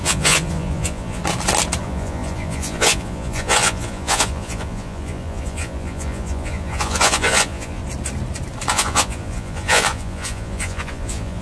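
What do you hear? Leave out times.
Prairie dogs biting and crunching puffed rice cakes: sharp, irregular crisp crunches and clicks, sometimes several in quick succession, with pauses between.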